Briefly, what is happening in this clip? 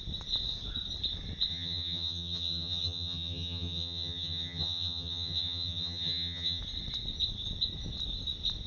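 Crickets trilling in a steady chorus on one high, continuous pulsing note, with faint scattered ticks.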